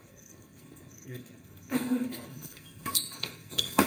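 Badminton rackets striking a shuttlecock during a rally: sharp clicks about three seconds in and a louder crack about four seconds in. They follow a short call from a player about two seconds in.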